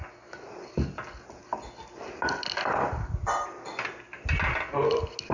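Scattered light knocks and clinks of dough being worked: a wooden rolling pin rolling and tapping on a marble board, and small rolled dough rounds set down on a metal tray.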